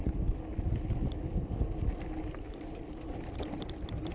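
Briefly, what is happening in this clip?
A mountain bike ridden downhill over a stony, rutted dirt trail, heard from a camera mounted on the bike: a steady rumble of tyres on gravel with irregular knocks and rattles as the bike jolts over rocks.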